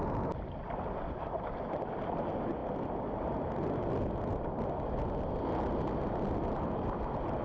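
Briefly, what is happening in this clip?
Loud, steady, muffled rumble of wind buffeting an action camera's microphone mixed with whitewater rushing and fizzing around a surf kayak in broken surf.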